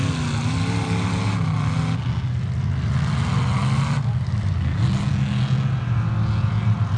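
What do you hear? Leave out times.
Lifted mud-bog trucks' engines revving hard through a mud pit, the engine pitch climbing and falling over and over as the throttle is worked.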